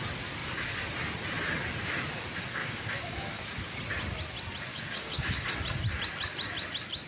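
Zebu cow grazing close to the microphone, with irregular low thumps and rustles of grass being cropped. About halfway through, a rapid, even run of high chirps begins, about five a second.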